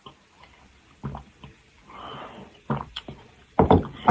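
A girl burning from a hot chili pepper gulps milk, then makes short thumps and muffled coughs into her hand, loudest about three and a half seconds in.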